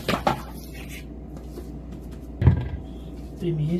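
Handling knocks as risen yeast dough is turned out of a plastic mixing bowl onto a silicone baking mat: a few light knocks just after the start, then one dull thump, the loudest sound, about two-thirds of the way in.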